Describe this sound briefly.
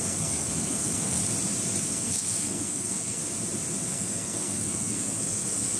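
Steady running noise of an automatic maxi roll (paper towel) production line.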